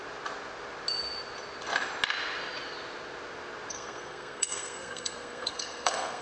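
Loose metal bolts, aluminium ones among them, clinking and ringing as they are gathered up by hand: a series of sharp metallic clinks, several of them ringing briefly. A steady hum sits underneath.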